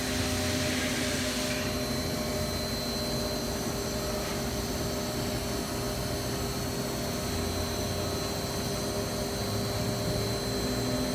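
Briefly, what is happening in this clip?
A 2006 Milltronics RH-20 CNC vertical machining center running a program.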